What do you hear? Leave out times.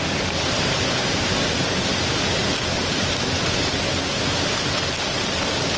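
Surf perch frying in melted butter in a pan over a gas camp stove: a steady sizzle with a few faint pops.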